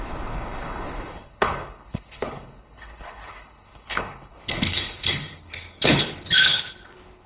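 A few separate wooden knocks as hardwood strips are laid on a workbench, then a quick cluster of loud metallic clanks with a short ring, made by steel C-clamps being set down on the bench.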